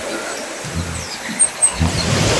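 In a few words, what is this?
ambient noise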